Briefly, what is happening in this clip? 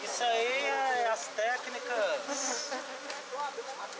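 Honeybees buzzing in numbers around an opened hive, with single bees flying close past, their buzz rising and falling in pitch as they come and go.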